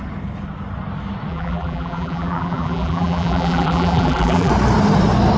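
Diesel engine of a tanker semi-truck approaching, a steady low drone growing louder; a brief sharp burst of noise near the end.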